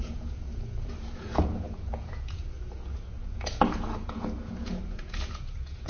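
Steel ladle stirring watery mutton curry in a pressure cooker, with a few knocks of the ladle against the pot, the loudest about three and a half seconds in, over a faint steady low hum.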